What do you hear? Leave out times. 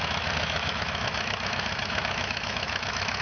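De Havilland Tiger Moth biplanes' four-cylinder Gipsy Major engines running steadily at idle with an uneven, knocking beat.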